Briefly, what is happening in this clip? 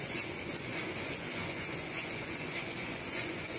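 Automatic horizontal packing machine for disposable plastic cutlery sets running: a steady, rapid mechanical clatter from its conveyor and wrapping mechanism.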